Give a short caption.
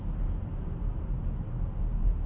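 Steady low rumble of road and engine noise heard inside a car's cabin while cruising on a highway.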